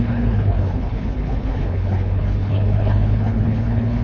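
Scania K230UB city bus under way, heard from inside the passenger saloon: its diesel engine, a five-cylinder Scania 9-litre, drones steadily under road and tyre noise.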